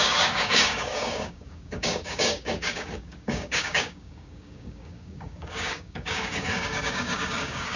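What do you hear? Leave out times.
Vine charcoal rubbing and scraping across drawing paper.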